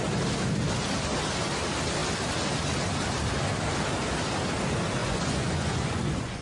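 Steady rushing noise that dies away near the end.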